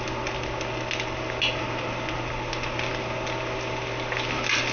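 Eggs frying gently in a nonstick pan, one of them inside a silicone egg ring: a low sizzle with a few scattered pops and crackles, over a steady low hum.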